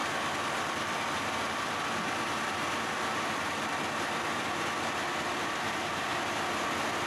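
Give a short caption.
Case IH Quadtrac tractor's diesel engine running steadily, close by, with a constant whine through it.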